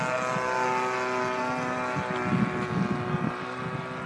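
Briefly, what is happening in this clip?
Radio-control model airplane's two-stroke glow engine whining steadily in flight.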